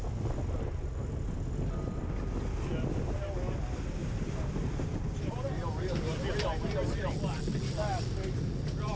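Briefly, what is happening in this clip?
Boat under way at sea: a steady low rumble of engine and water, with wind buffeting the microphone.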